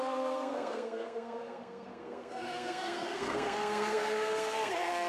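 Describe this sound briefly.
Race car engines at full throttle passing in turn.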